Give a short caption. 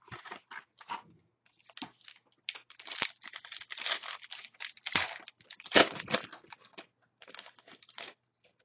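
A cardboard trading-card box being opened by hand and the cards inside pulled out: scraping, tearing and rustling of cardboard and card stock in irregular bursts, with small clicks and knocks.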